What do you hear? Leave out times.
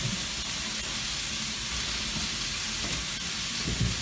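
Strips of shoulder meat sizzling steadily in a hot frying pan as the wet meat gives off its water.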